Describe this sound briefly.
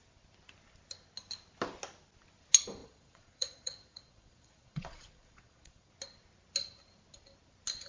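Metal spoon clinking against a glass jar while food is spooned into it.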